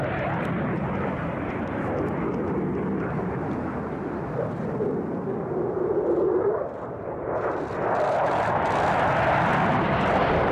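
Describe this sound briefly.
Jet engine noise from low-flying fighter jets in a valley, with a Dassault Rafale in the opening moments.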